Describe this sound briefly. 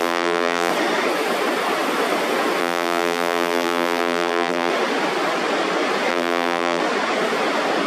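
Loud, steady rush of river water pouring over a weir, running at full flow after a typhoon.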